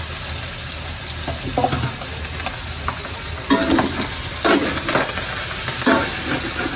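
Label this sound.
frying food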